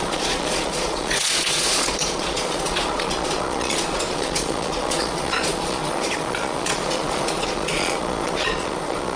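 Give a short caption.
Close-up mouth sounds of eating fried crab rangoon: crisp bites and chewing with scattered small clicks and crackles.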